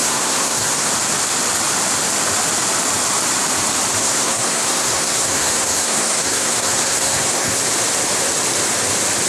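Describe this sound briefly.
Heavy rain pouring down with runoff water rushing along a flooded street: a loud, steady hiss that does not let up.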